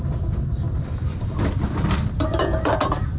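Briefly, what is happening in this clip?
Goods being handled on a yard-sale table.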